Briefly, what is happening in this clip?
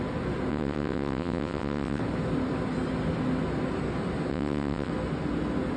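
Green Line light-rail trains running through an underground subway station.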